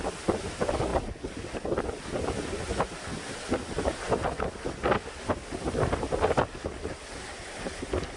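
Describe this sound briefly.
Hurricane-force wind with driving sideways rain, a steady roar that swells and drops in gusts and buffets the microphone with repeated jolts.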